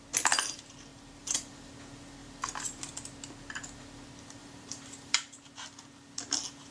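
Irregular small metallic clicks and taps as the shutter retaining ring of a Kodak Retina I camera is fitted and worked into place, over a faint steady hum.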